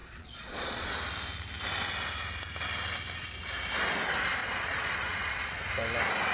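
Gas hissing out of a small canister's nozzle as it is pressed into the neck of a plastic water bottle to fill it. The hiss starts about half a second in, grows louder about three and a half seconds in and louder again near the end.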